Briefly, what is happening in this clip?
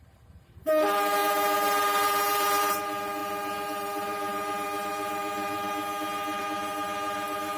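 CC 203 diesel locomotive's air horn sounding a long departure blast, a chord of several notes.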